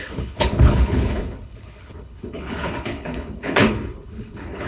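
Kitchen handling clunks as an oven is opened and a baking dish of potatoes taken out: a sharp knock about a second in and another clunk near four seconds in, with low rustling between them.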